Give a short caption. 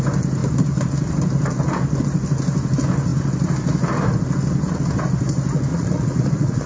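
A fishing boat's engine runs steadily under a constant hiss of spraying and rushing water from the boat's spray system.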